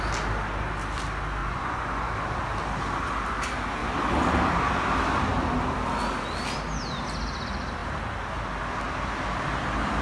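Steady outdoor background noise, a low rumble and hiss that swells a little about halfway through, with a few faint clicks. A bird gives a short high chirping call about six and a half seconds in.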